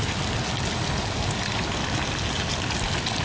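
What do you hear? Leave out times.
Portable camping gas stove burning at full flame, a steady rushing noise, while vegetables and sausage sizzle and crackle in the pan.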